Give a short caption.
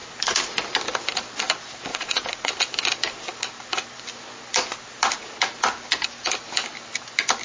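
Screwdriver working a screw out of the metal tape-transport mechanism of an early-1980s Hitachi top-load VCR: a long run of irregular, sharp metallic clicks and taps, with short pauses between clusters.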